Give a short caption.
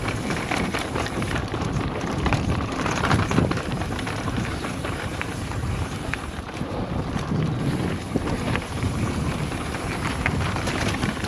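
Wind buffeting an action camera's microphone as a mountain bike descends a rough dirt and gravel trail at speed, with tyres crunching over stones and the bike rattling and clattering over bumps throughout.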